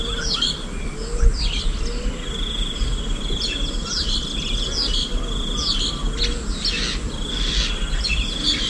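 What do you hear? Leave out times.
Small birds chirping over and over.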